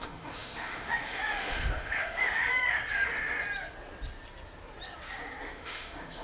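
A rooster crowing once, starting about a second in and lasting about two seconds, while a small bird gives short, rising chirps several times.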